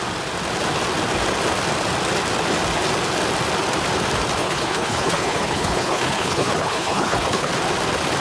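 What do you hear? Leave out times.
Heavy thunderstorm rain drumming steadily on a car's roof and windshield, heard from inside the car as a dense hiss with a low rumble.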